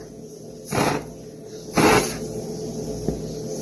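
Two faint, short puffs of breath about a second apart, a child blowing at a candle flame.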